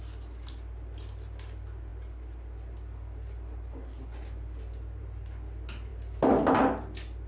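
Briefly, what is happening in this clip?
Handling of artificial pine picks on a wooden table: scattered clicks, clinks and rustles as stems are cut and pushed into a candle ring, over a steady low hum.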